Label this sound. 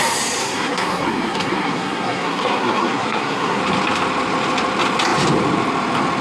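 garbage truck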